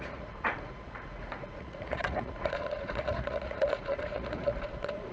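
Scattered sharp clicks and knocks, the loudest about a half, two and three and a half seconds in, over low background noise.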